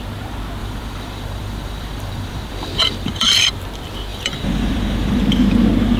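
Metal cutlery clinking against an earthenware plate: a sharp clink about two and a half seconds in, a short loud clatter just after, and one more clink a second later. A low rumble follows over the last couple of seconds.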